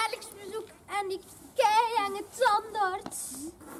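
High children's voices speaking in short, expressive phrases with wide swings of pitch, part of a spoken poem recitation in Dutch, with a short hiss late on.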